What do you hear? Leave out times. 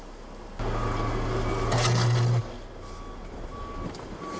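Loud low electrical buzz of a power line arcing in a power flash.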